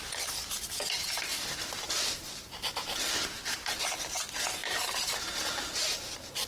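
Pencil scratching short marking strokes on a small piece of wood along a set square, with light clicks as the square is shifted against the wood.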